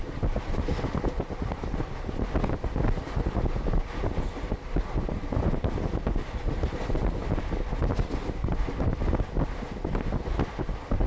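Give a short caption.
Passenger train coach running at speed, heard through an open window: a steady rush of noise with a dense, irregular clatter of the wheels over the rails.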